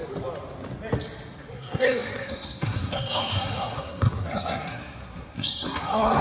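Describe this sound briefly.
Basketball game on a hardwood gym floor: the ball bouncing repeatedly, sneakers squeaking, and players shouting, echoing in the large gym.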